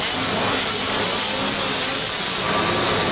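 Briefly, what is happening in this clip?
Several minimoto pocket bikes' small two-stroke engines running together on the grid, blipped and revved over and over. It is a loud, dense buzz of many overlapping pitches rising and falling.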